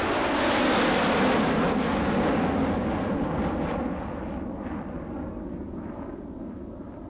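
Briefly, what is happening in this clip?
Aircraft passing low overhead.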